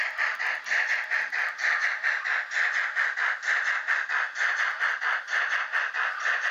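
Märklin H0 model train running past: a steady, even rattle of about four or five beats a second, as the steam locomotive and its string of goods wagons roll by.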